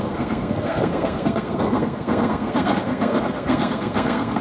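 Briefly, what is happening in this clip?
Steam-hauled passenger train running steadily along the line, heard from a carriage window: a continuous rumble of the coaches' wheels on the rails.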